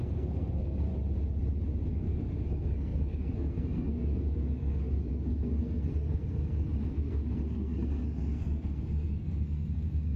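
Diesel locomotive engine running steadily as the train moves slowly past close by, with the coaches rolling on the rails behind it in a continuous low rumble.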